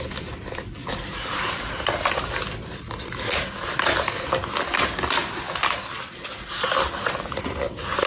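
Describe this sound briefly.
Heat transfer vinyl sheet being handled and weeded: its plastic film is unrolled and the excess vinyl peeled off the clear carrier sheet, with irregular crinkling and crackling and sharp snaps.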